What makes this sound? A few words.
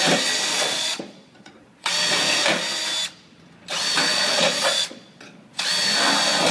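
impact driver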